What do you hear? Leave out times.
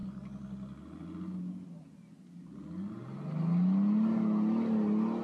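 Nissan 4x4 SUV's engine revving hard under load as it climbs a steep dirt slope, in two surges.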